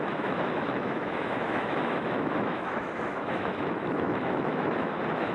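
Steady rush of wind on a Contour Roam 2 action camera's microphone during a downhill ski run, mixed with the hiss of skis sliding over packed snow.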